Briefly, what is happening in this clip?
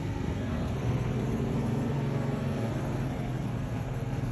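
Golf cart driving through a concrete underpass tunnel.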